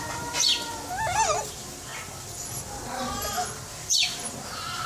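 Street puppy whimpering: a short wavering whine about a second in, among a few brief, very high squeaks.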